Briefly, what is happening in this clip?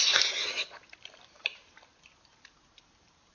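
Mouth noises of a person biting into and chewing a large piece of glazed, braised food.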